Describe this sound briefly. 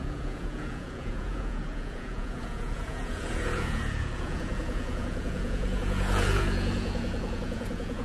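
Cars driving past close by on a street, engines and tyres swelling and fading as they pass.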